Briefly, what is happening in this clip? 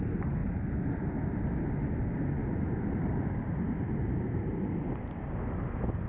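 Loud, steady rush of whitewater heard from the kayak itself as it runs a steep rapid, a deep continuous churning with no break.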